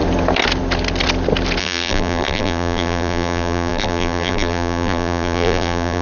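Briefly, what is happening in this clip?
Parts of a security floodlight fixture being handled on a steel saw table: irregular clicks and clatters of plastic and metal pieces and rustling plastic packaging, with a few sharper knocks, over a steady low hum.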